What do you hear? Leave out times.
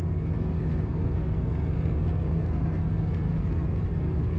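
Cabin noise inside an Airbus A319 in flight: a steady low drone of the engines and rushing air.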